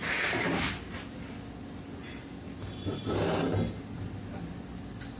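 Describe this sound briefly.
A hacksaw and pliers being set down and moved about on a workbench make a series of irregular knocks and clatters with a few short scrapes.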